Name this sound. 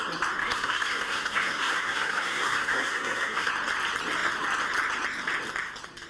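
applause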